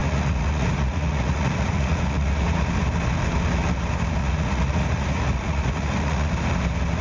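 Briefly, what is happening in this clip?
Light airplane's piston engine and propeller droning steadily in level flight, with a rush of wind over the airframe.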